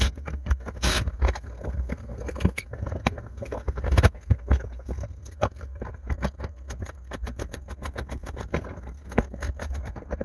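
Ratchet wrench clicking in quick, irregular runs while loosening bolts, with scattered knocks of tools against metal.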